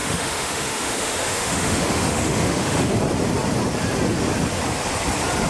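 Wind buffeting the microphone: a steady rushing noise with a heavy, fluttering low rumble.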